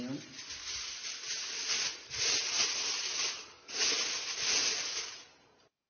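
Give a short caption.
Crinkling aluminium foil being spread over a pot and pressed down around its rim.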